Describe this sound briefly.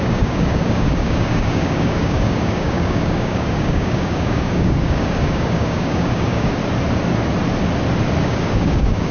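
Tropical-storm wind buffeting the microphone over the steady rush of heavy surf breaking below. Gusts strike the microphone as brief low thumps several times.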